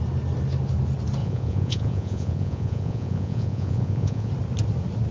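A steady low rumble with a few faint ticks.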